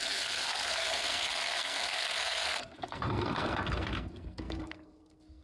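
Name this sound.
water splashing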